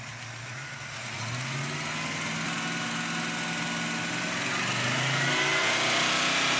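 Ford 302 (5.0 L) small-block V8 on a four-barrel carburetor idling, then revved by hand at the throttle linkage: the pitch rises about a second in, holds, climbs higher, then drops back to idle near the end. The owner judges it to be running pretty good, though short of full throttle.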